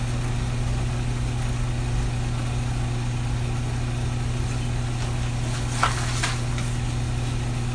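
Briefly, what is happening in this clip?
A steady low hum, like a fan or other appliance running in the room, unchanging throughout.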